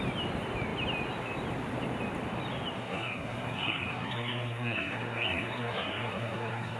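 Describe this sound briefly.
Outdoor ambience cutting in abruptly: many short, high chirps of small birds calling over a steady background hiss and a low, steady hum.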